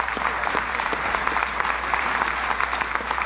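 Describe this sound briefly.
Large audience applauding: dense, sustained clapping that holds at an even level throughout.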